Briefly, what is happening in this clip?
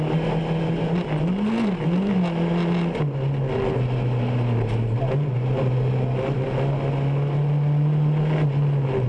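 Off-road rally buggy's engine heard from inside the cockpit under hard driving, its revs rising and dropping again and again through gear changes and lifts. Frequent sharp knocks and rattles come from the rough dirt track.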